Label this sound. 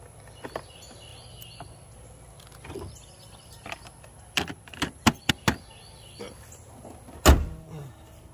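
car hood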